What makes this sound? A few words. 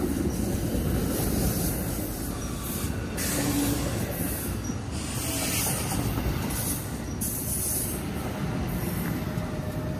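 passenger train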